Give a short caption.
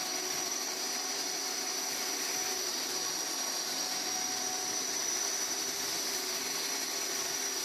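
Steady, loud industrial machine noise: a continuous whir with a constant high-pitched whine that does not change.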